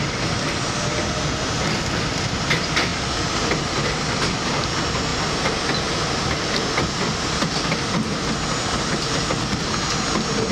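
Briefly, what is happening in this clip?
New York City Subway J train running along elevated steel track, heard from inside the front car: a steady rumble of wheels on rails with the clickety-clack of rail joints and small scattered clicks.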